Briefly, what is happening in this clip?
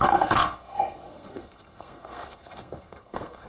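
Two boat bench-seat boards knocking and clattering as they are taken out and set down on a tiled floor.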